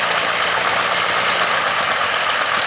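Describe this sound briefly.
Vintage tractor engines running under load while pulling ploughs.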